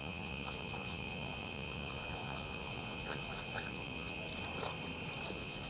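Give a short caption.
Steady chorus of night insects, a high two-toned drone, with irregular crunching and clicking of whitetail deer eating feed from bowls close to the microphone.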